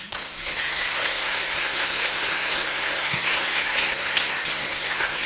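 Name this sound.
applause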